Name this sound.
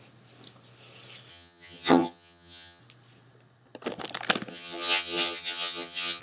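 paper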